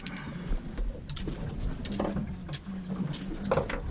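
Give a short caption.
Landing net with a black sea bass in it lifted aboard and set down on a boat's deck.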